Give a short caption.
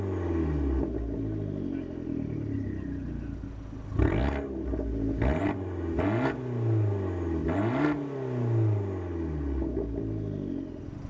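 2013 Fiat 500 Abarth's turbocharged 1.4-litre MultiAir four-cylinder being revved in place through its dual exhaust. Quick blips come in four groups, each rev rising and falling back.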